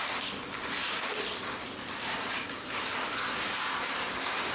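Wrapping paper crinkling and tearing in a series of short, irregular rips as a gift is unwrapped.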